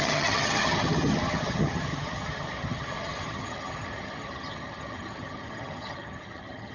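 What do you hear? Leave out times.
LNER Azuma high-speed train passing through the station without stopping.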